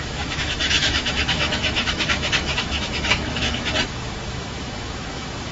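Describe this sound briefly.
Hand scrubbing of the blackened copper commutator on a 1930s/40s Frigidaire 1/2 HP repulsion-induction motor armature.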